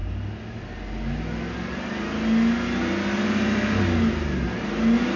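2006 Chevy Tahoe's 5.3-litre V8 revving at wide open throttle, its pitch climbing from about 1,000 rpm up to the 4,000 rpm fuel cutoff, then wavering at that limit, heard from inside the cab. The run-up is the crankshaft position variation relearn, done after an engine and harmonic balancer replacement.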